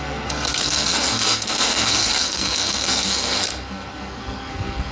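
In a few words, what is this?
welder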